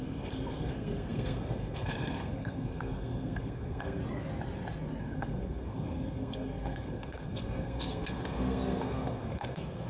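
Irregular sharp clicks of dry chicken-feed pellets against a steel bowl as a bearded dragon bites at them, sparse at first and thicker and louder in the second half.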